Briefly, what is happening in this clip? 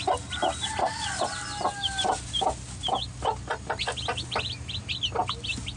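Newly hatched chicks peeping almost without pause, a quick run of short high cheeps. A broody hen clucks among them now and then, her short lower calls the loudest sounds.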